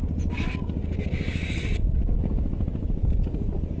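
Wind buffeting the microphone in a low, unsteady rumble. A brief hiss comes about a second in.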